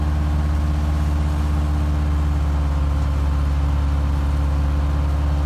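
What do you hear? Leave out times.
Ford 4610 tractor's three-cylinder diesel engine running steadily.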